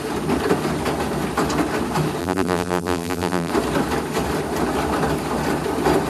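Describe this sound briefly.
LG front-loading washing machine tumbling wet laundry in its drum during the main wash.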